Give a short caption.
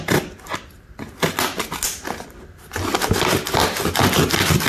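A serrated folding knife saws through packing tape and cardboard along the edges of a box, giving ripping, crackling scrapes in irregular strokes.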